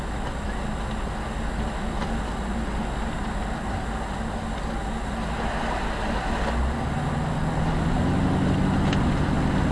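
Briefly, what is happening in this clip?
Car driving at low speed, heard from inside the cabin: steady engine and tyre noise.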